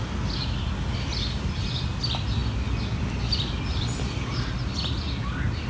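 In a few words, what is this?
bird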